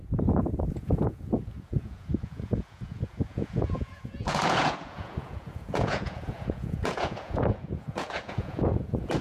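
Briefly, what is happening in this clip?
A string of sharp bangs like blank gunfire, irregular and several with a trailing echo.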